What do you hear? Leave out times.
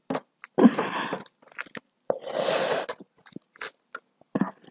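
Close-up chewing of a meal of rice and dal, with wet mouth sounds.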